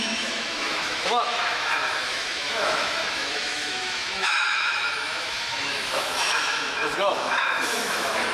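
A lifter's short grunts and breaths under a heavily loaded barbell in a squat rack, with metal clinks from the bar and plates and a sharp clank about four and a half seconds in, over steady gym noise.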